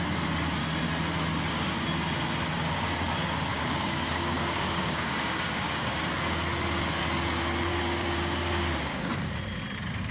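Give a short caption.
Maxxi Bimo Evo Xtreme combine harvester's diesel engine running steadily.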